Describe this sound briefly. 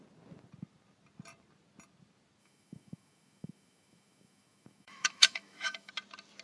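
Small metal parts clicking, tapping and scraping as a supercharger housing is assembled by hand.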